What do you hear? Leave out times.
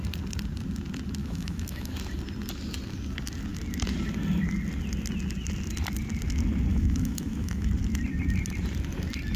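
Welcome mat burning on a charred stump: flames fluttering with a low rumble and scattered crackles and pops.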